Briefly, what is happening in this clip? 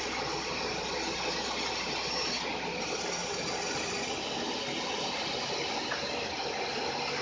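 Portable sawmill running loud and steady, its saw cutting acacia into boards as the log carriage runs through it.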